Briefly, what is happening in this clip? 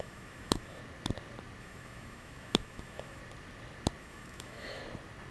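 Plastic Lego pieces clicking as they are handled and fitted together: a series of irregular sharp clicks, some in quick clusters, over a faint hiss.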